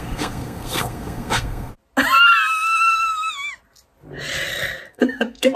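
A woman laughing helplessly, to the point of tears: about two seconds in comes a long, high-pitched squeal, then a wheezy gasp of breath, then rapid bursts of laughter near the end.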